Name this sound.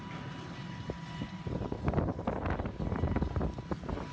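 aircraft pushback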